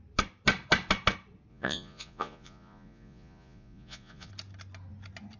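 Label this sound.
hammer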